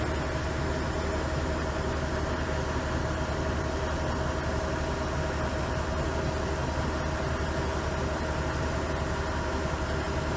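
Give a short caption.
AGRAR-bag ex-bag grain bag unloader and its auger running steadily, under engine power, while emptying grain from a silo bag. The result is a continuous mechanical drone with a steady hum.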